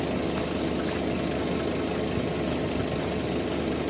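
Steady background hum with faint engine-like tones and no distinct events.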